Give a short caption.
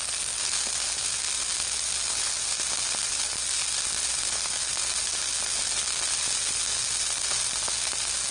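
Elk steak sizzling steadily as it sears in a hot pan.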